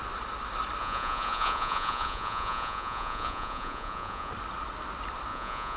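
Shallow sea water washing and surging over rocks around the feet, a steady rushing noise with a low rumble, swelling a little near the middle as a wave comes through.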